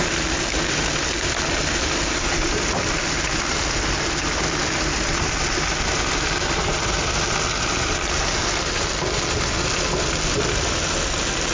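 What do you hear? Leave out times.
Pepperoni-and-cheese-stuffed pie-crust fries sizzling on a metal baking sheet in a hot oven: a steady hiss with a few small pops, from melted cheese leaking out onto the pan.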